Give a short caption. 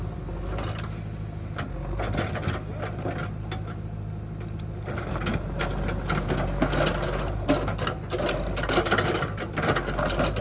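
JCB 3DX backhoe loader's diesel engine running steadily under load while its backhoe bucket digs and scrapes through stones and soil.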